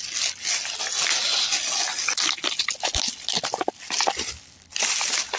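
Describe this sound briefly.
Thin disposable plastic gloves and Kinder Joy plastic packaging crinkling and rustling in irregular bursts as hands handle an opened egg and its toy, with small plastic clicks between them.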